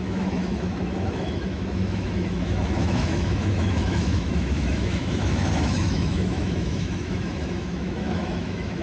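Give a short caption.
Freight train of open-top hopper cars rolling past close by: the steady rumble and clatter of steel wheels on the rails, growing louder and softer in slow waves as the cars go by.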